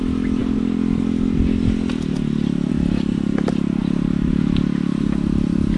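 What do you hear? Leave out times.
A small engine running steadily.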